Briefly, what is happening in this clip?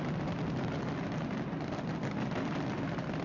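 Massed fireworks going off without pause: many bangs and crackles run together into one steady, loud rumble.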